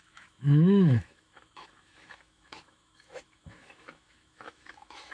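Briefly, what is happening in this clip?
Close-up mouth sounds of chewing a mouthful of fried rice: soft wet clicks and light crunches.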